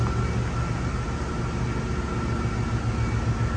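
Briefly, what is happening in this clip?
1998 John Deere 6068TF 6.8 L turbocharged inline-six diesel running steadily on a test-run stand.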